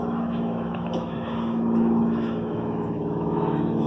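A steady engine hum at a constant pitch, with no change in speed.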